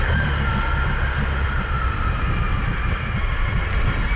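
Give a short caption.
Can-Am Renegade ATV engine running under load as its 31-inch Outlaw mud tires churn through deep swamp water.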